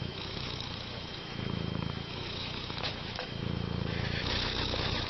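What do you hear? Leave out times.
Tabby cat purring steadily.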